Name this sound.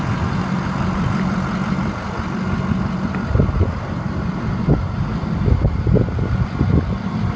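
truck engine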